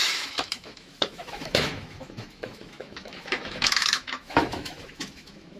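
Homing pigeons cooing and stirring in a wooden loft, with a few short rustling, scraping bursts, the loudest at the start and about one and a half and three and a half seconds in.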